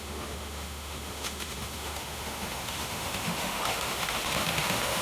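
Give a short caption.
A miniature-gauge steam railway train passing close by, its wheels clicking rapidly over the rail joints.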